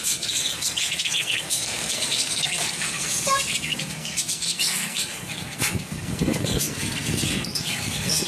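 A large flock of caged budgerigars chattering and chirping together in a dense, continuous stream of rapid high chirps.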